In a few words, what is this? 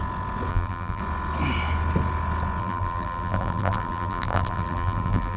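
boat engine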